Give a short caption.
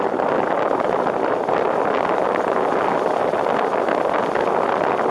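Steady rush of wind and road noise on the microphone of a camera mounted on the roof of a moving car, driving on a wet road.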